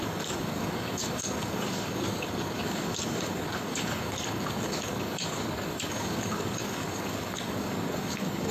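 Eating by hand from a steel plate: fingers mixing rice and curry, and chewing, faint against room tone. Sharp little clicks come every second or so, about six in all.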